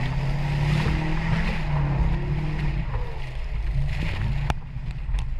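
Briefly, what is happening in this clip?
Heavy four-wheel-drive pickup truck engine revving up and down repeatedly while its tires spin and churn through mud. Sharp clicks and spatters come from clods of mud flung against the truck's body and the wheel-mounted camera.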